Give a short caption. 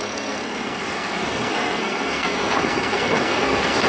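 Compact wheel loader's diesel engine running as it drives, its bucket scraping manure along a concrete barn floor. The sound grows steadily louder.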